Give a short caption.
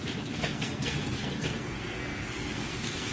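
Steady rushing noise of a commercial wok station: the high-pressure gas wok burner running and food sizzling in the wok.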